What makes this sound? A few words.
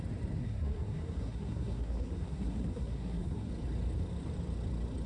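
diesel locomotive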